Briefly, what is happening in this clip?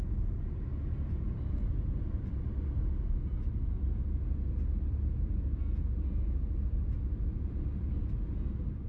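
Steady low rumble of road and tyre noise inside the cabin of a Mercedes-Benz S 400 d (W222) on the move.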